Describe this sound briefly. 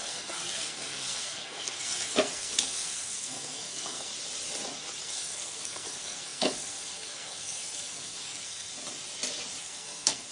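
Puris deep-frying in hot oil in a kadhai.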